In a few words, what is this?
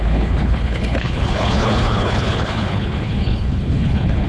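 surf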